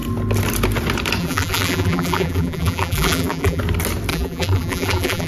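Scissors cutting through a plastic courier mailer bag, with the plastic crinkling and rustling in many quick, irregular snips and crackles.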